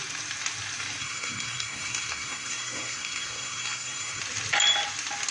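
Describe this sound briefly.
Oil sizzling and crackling steadily in a frying pan as cauliflower, green peas and capsicum are tipped into the onion and tomato mixture.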